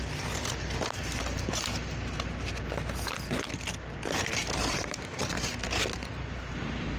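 A blood-stained paper napkin being handled, crinkling and rustling in a run of sharp crackles while a piece of raw meat is taken out for the falcon. A steady low hum sits underneath.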